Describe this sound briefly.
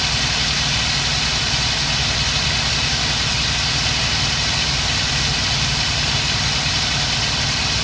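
Daimler-Benz DB 605 inverted V12 engine of a Messerschmitt Bf 109G-2, heard from the cockpit in flight during aerobatics. It runs at a steady 2300 rpm, and its tone holds even as the airspeed rises and falls, because the automatic propeller control keeps the revs constant.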